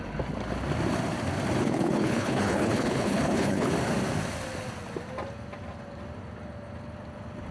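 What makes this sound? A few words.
jeep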